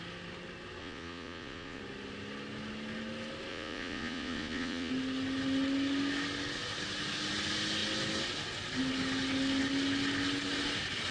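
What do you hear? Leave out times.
Sports car on a race track, heard from on board.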